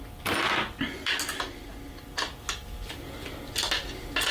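Small metal screws, tools and circuit-breaker parts being handled on a workbench: a short rustle, then a scattering of light, sharp clicks and taps.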